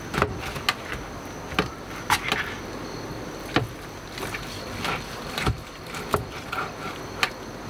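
Crisp pork crackling being cut and broken up: irregular sharp cracks and knocks, about a dozen in all, over a steady wind rumble.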